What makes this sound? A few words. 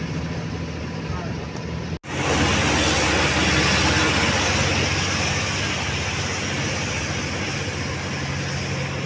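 truck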